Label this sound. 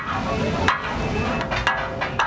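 metal spatula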